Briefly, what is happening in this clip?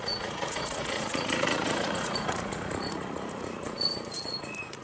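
A nylon cast net being lifted and shaken out by hand over the ground: the mesh rustles and its lead sinkers click and rattle.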